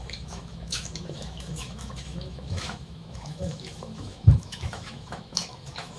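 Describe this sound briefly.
Eating sounds: fingers mixing rice on steel plates.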